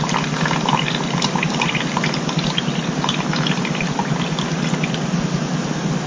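Dirty rinse water dripping and trickling off a clump of steel pin tumbling media held by a magnet under a plastic bowl, falling back into a tub of water. Many small drips in quick succession, thinning out over the last couple of seconds.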